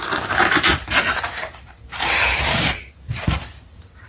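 Glossy packaging of a bundle of hair extensions rustling and scraping as the hair is pulled out of it. Several short rustles come first, then a longer scraping rasp about two seconds in.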